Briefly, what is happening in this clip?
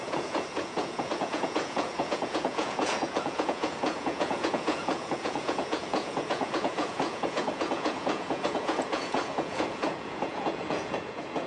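A Chichibu Railway Deki electric locomotive passes, hauling a long train of Woki 100 ore hopper wagons.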